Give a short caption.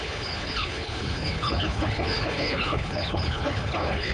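Chickens clucking.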